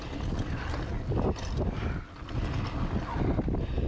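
Mountain bike rolling fast down a dirt and gravel trail: tyres crunching over stones and the bike rattling over bumps, with wind rumble on the action camera's microphone.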